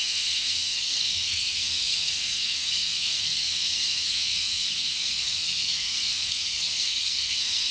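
Steady, even high hiss with no other clear sound.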